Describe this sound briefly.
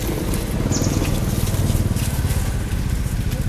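Macaques scuffling over dry leaves.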